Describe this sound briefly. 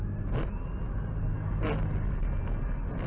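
A car driving, heard from inside the cabin: a steady low engine and road rumble, broken by about a dozen irregular sharp clicks and knocks.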